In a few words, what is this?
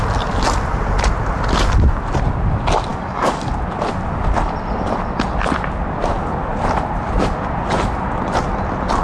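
footsteps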